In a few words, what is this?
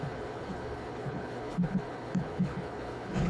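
clicks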